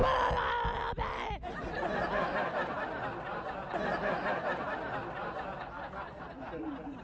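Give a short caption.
Eerie vocal soundtrack.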